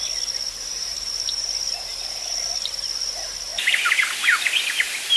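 Birds chirping and calling over a steady high insect drone. About three and a half seconds in, the drone stops and louder, rapid chirps and quick falling whistles take over.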